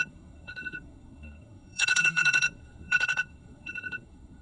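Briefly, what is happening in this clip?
iPhone alarm ringing.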